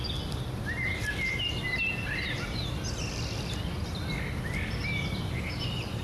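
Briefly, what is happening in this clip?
Small birds chirping continually over a steady low background rumble.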